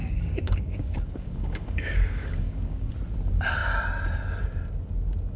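Low, steady rumble of a running car engine heard from inside the cabin, with short breathy sounds over it: a man laughing right at the start, then another breathy burst about two seconds in and a longer one about three and a half seconds in.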